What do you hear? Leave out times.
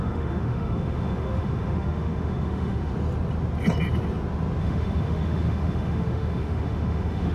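Steady road noise of a car travelling at highway speed, heard inside the cabin: a low rumble of tyres and engine.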